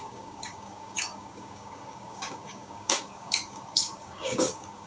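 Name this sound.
eating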